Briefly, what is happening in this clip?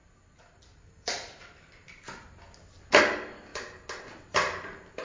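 A clear plastic display box being handled and pulled apart, with the cardboard insert sliding out. A few faint ticks come first.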